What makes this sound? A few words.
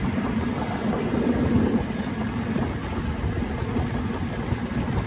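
vehicle engine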